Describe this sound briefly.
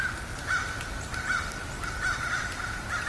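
A chorus of many crows cawing, their caws overlapping one after another without a break.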